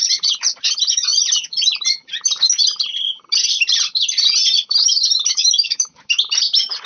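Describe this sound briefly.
Several caged finches, among them a European goldfinch, singing and twittering together: a dense stream of rapid high chirps and trills with only brief pauses.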